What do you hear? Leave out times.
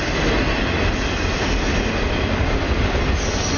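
Freight train's autorack cars rolling past close by: a steady rumble and clatter of steel wheels on the rails, with brief high wheel squeals now and then.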